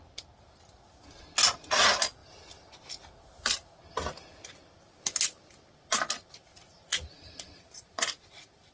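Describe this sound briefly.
Irregular sharp clicks and snaps of small plastic microwave micro switches being taken apart by gloved hands, with parts tapping on the metal benchtop.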